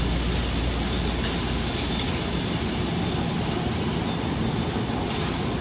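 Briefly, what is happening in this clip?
Straw erosion-control blanket machine running, a loud steady industrial whir with a deep low hum from its drives and air ducting.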